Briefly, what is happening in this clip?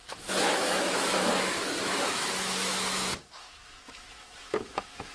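Electric pressure washer running and spraying, a steady motor hum under a loud hiss of water.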